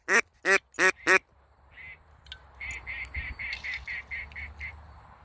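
Duck call blown in a run of loud, evenly paced quacks, about three a second, ending about one and a half seconds in. A quieter, faster run of short quacks follows from about two to five seconds in.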